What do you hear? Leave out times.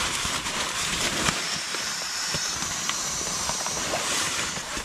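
Exped nylon pump bag being blown into and squeezed to inflate a sleeping pad: a long rush of air with the bag crinkling.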